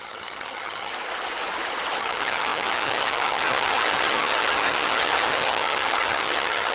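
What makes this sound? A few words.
water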